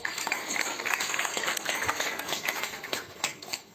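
Audience applauding: many hands clapping at once, dying away near the end.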